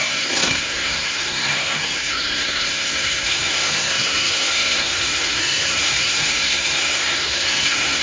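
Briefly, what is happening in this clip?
Electric hand mixer running steadily, its beaters whipping heavy cream in a glass bowl toward stiff peaks.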